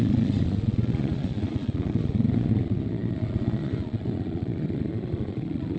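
Trail motorcycle engines running close by, their pitch rising and falling with the throttle.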